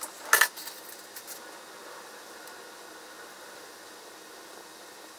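Kitchen handling sounds at a wooden cutting board: a short, sharp double clack about half a second in, then a few faint taps over low steady hiss.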